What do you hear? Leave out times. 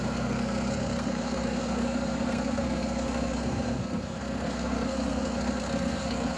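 1949 Farmall M's four-cylinder engine running steadily with a little throttle, in neutral.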